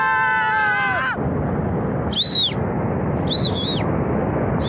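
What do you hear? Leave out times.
Steady rushing noise of the glacier-burst debris flood surging down the gorge.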